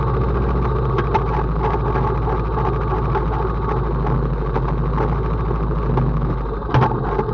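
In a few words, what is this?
ATV engine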